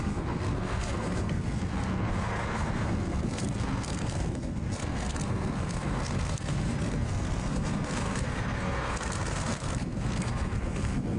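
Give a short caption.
Wind rushing over the microphone of a camera on a moving bicycle, with cars passing on the road alongside.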